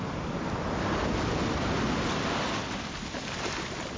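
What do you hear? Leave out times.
Atlantic surf breaking and washing up the sand at the water's edge.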